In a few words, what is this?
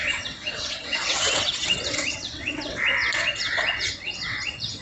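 bird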